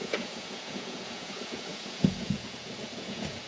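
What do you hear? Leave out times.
A pot of strawberry rhubarb jam at a hard boil, with a low grumble of thick bubbling as it spits hot liquid.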